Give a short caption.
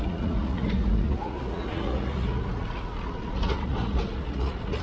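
A siren wailing.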